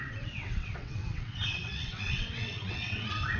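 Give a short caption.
Many small birds chirping and whistling, short bright calls overlapping one another, over a steady low rumble.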